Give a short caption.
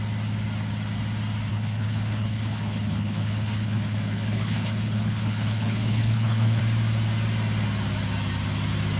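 Off-road Jeep engines running at crawling speed, a steady low drone with slow, small shifts in pitch.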